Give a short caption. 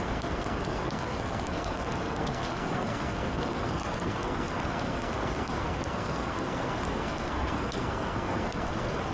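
Steady rain pattering, with many small drop ticks scattered through an even hiss.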